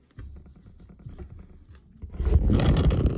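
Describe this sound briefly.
A person chewing and biting into barbecue chicken close to the microphone, with small crackly clicks.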